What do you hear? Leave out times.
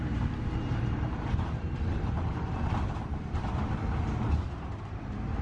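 Cabin sound of a 2002 Gillig Advantage transit bus under way, its Cummins ISC inline-six diesel running steadily under the floor, with scattered rattles and clicks from the body.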